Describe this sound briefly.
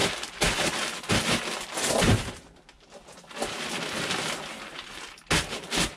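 A plastic grow bag full of compost crinkling as it is shaken and handled, with about ten heavy thuds as it is thrown down and beaten on a gravel floor. The beating loosens the compost, which has been compacted by stacking.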